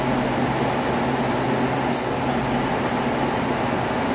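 Steady machine-like hum with a low drone, and one short light click about two seconds in.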